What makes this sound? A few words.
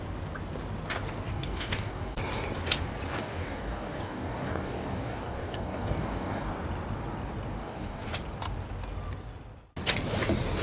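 ambient noise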